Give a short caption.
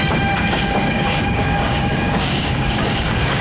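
Siemens ES64F4 (Class 189) electric locomotive starting off under power, its traction inverters sounding a steady chord of high tones that fades away as it pulls off. Empty open coal wagons follow, their wheels clattering over the rail joints.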